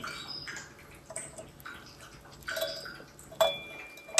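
Light handling noises at the brass movement of an Atmos 528 clock as a thin tool is worked in at the regulator's castle nut: soft clicks and rustles, then two sharper metallic clicks near the end, the first leaving a brief ringing.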